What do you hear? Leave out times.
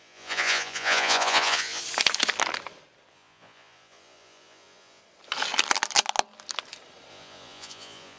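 A car tyre rolling over and crushing small objects on asphalt, one after another.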